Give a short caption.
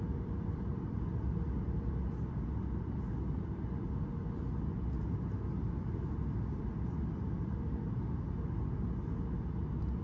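Steady low rumble of Boeing 737 MAX 8 cabin noise heard from inside the cabin: engine and airflow noise, unchanging throughout.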